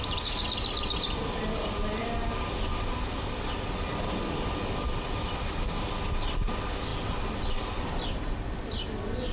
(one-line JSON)
{"title": "Quai de Bourne, Pont-en-Royans, Frankrijk - Breakfast on Clock", "date": "2013-07-05 08:19:00", "description": "Preparing breakfast on clock in Hotel de leau. Bonne Appetit. (Recorded with ZOOM 4HN)", "latitude": "45.06", "longitude": "5.34", "altitude": "201", "timezone": "Europe/Paris"}